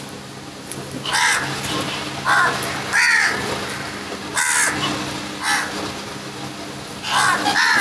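House crows cawing: about eight harsh, separate caws at uneven intervals, the loudest coming near the end.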